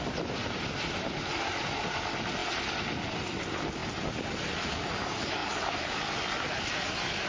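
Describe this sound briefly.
Bell AH-1 Cobra attack helicopter flying overhead after takeoff, its main rotor chopping steadily over the whine of its turboshaft engine, loud and even throughout.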